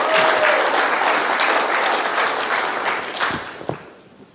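Audience applauding, then dying away about three and a half seconds in.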